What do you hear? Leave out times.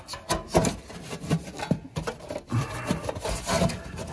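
Round galvanized sheet-metal duct scraping and knocking against the edges of a cut opening as it is worked through by hand: irregular rubbing and clicks of metal against wood.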